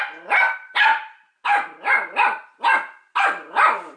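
Shetland sheepdog puppy barking in a run of about nine short, high-pitched barks, some coming in quick pairs: frustrated barking at not being given treats.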